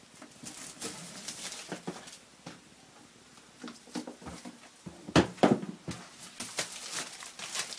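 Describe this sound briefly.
Thin plastic shrink wrap crackling as it is peeled off an iPad 2 box, with the cardboard box being handled.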